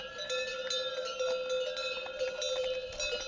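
Bells on pack yaks clanking and ringing steadily as the animals walk down stone steps, with several ringing tones sounding together.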